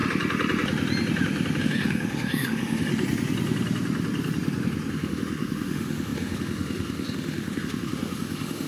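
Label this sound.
engine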